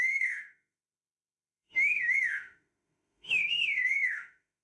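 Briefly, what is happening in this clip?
Black-capped lory whistling. It gives about five short, level whistled notes.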